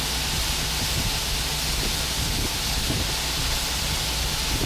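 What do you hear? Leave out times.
Truck's diesel engine idling low.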